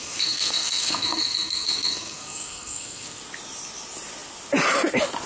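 Rainforest ambience: a high, rapid trill of about six pulses a second lasting nearly two seconds, then a loud, short burst of noise near the end.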